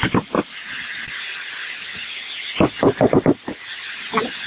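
Wooden knocks as a glued pine rail's tenon is seated into the mortise of a round wooden chair leg. There are four quick knocks at the start, a faster run of about seven a little before three seconds in, and a single knock near the end, over a steady background hiss.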